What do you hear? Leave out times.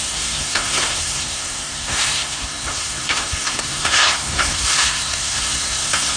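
Chicken pieces and sliced zucchini and squash sizzling on a steel Blackstone flat-top griddle, with metal spatulas repeatedly scraping and clacking across the cooktop as the food is tossed and pushed together.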